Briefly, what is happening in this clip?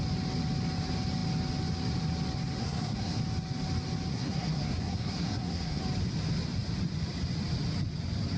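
Ferrari F12berlinetta's V12 running at a steady high speed: a loud, unchanging drone mixed with a rush of noise, with no rise or fall in revs.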